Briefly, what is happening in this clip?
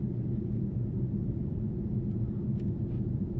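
Airliner cabin noise in flight, heard from a window seat: the steady, loud low drone of the jet engines and airflow.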